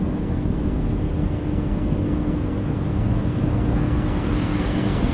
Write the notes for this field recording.
Standing at the Dock on a rainy night